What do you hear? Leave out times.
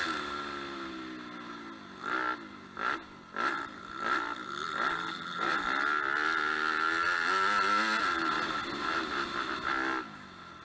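Dirt bike engine heard from an onboard camera, revving up and down hard through the gears while racing a motocross track.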